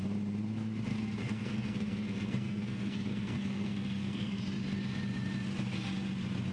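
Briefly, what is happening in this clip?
Datsun 240Z rally car's straight-six engine running under way at low speed, heard from inside the cabin.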